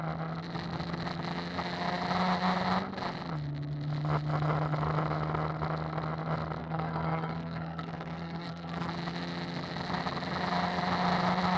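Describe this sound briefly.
Car engine heard from inside the cabin, driven hard on a gravel road.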